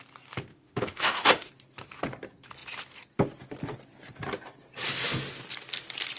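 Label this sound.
card pack wrapper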